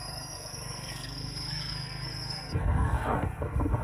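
Road rumble of a moving vehicle, with a steady high-pitched wavering whine that cuts off abruptly about two-thirds of the way through; after that the rumble grows louder, with rattling.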